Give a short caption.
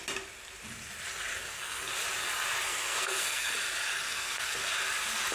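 Metal spatula stirring and scraping potato and cauliflower in a kadhai, with a few sharp taps against the pan early on.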